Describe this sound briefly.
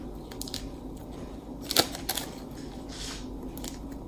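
Thin plastic parachute canopy rustling and crinkling faintly as it is handled and a shroud line is threaded through its reinforced holes, with scattered sharp crackles.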